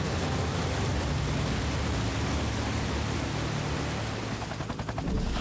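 Rushing water of the Zambezi river above Victoria Falls, a steady wash of noise. About four and a half seconds in it gives way to a brief whoosh and a rapid, even pulsing.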